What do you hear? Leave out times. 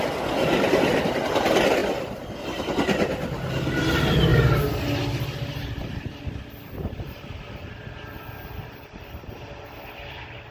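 Metra push-pull commuter train passing at speed without stopping.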